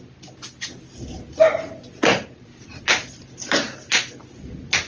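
A ping-pong ball bouncing on a hard floor after a missed throw: a string of sharp, ringing clicks starting about two seconds in, roughly one a second and coming gradually closer together.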